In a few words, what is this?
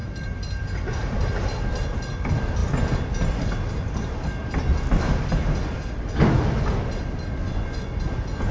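train horn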